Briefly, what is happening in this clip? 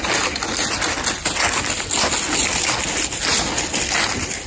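Footsteps crunching through dry fallen leaves.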